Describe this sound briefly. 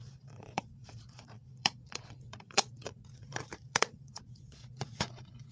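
Plastic DVD case being handled and closed: a scatter of sharp clicks and light scrapes, over a faint steady hum.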